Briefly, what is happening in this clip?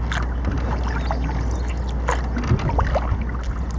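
Kayak paddle strokes: water splashing and dripping off the paddle blades at irregular intervals over a low steady rumble.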